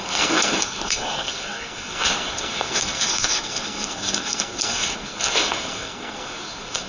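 Hair clip snapping open and shut: a handful of sharp, scattered clicks, with soft rustling of fabric between them.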